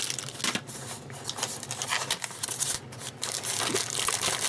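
Packaging being handled: a network cable's plastic bag crinkling and cardboard box inserts being knocked and scraped, as scattered short crackles and light clicks.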